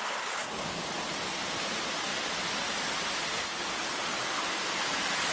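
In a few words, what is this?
stream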